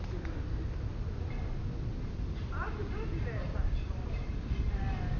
Watermael-Boitsfort - Cité-jardin Floréal Garden City